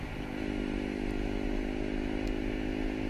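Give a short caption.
Pitster Pro 160cc pit bike's single-cylinder four-stroke engine under way.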